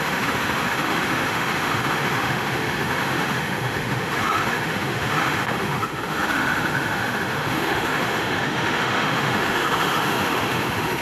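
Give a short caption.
Glassworking torch flame running with a steady hiss, lit just before and held while the glass evacuation stem is heated onto the tube envelope.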